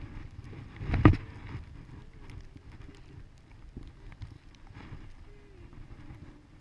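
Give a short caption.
Skis sliding over snow, a continuous scraping hiss with low wind rumble on the microphone, broken by several sharp knocks from bumps in the run.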